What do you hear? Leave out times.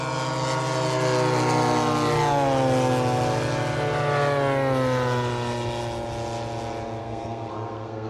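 Radio-controlled warbird model's propeller engine flying a low pass.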